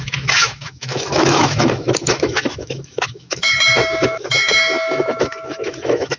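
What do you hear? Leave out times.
Steel trowel scraping and slapping tile adhesive onto a plastered wall in quick, irregular strokes.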